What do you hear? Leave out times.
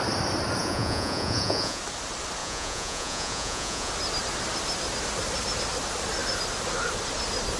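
Outdoor ambience.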